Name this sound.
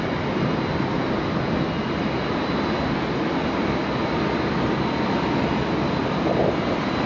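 wind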